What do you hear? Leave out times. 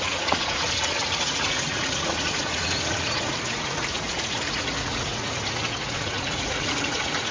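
Water pouring steadily from an old iron spout pipe and splashing into a shallow stone basin below.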